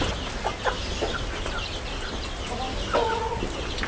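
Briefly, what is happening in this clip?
Farmyard background: scattered short bird calls.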